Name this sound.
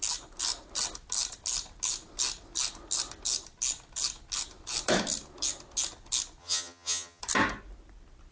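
ratchet wrench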